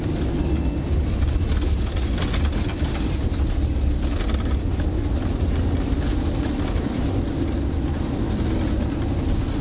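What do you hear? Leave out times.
Cabin noise of a Boeing 787-9 landing and rolling out on the runway: a loud, steady rumble of engines, airflow and wheels.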